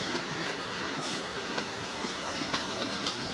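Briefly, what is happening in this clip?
R46 subway train pulling into a station and running past along the platform: steady rumble of steel wheels with clickety-clack over the rail joints and some wheel squeal. A motor whine falls slowly in pitch as the train slows toward its stop.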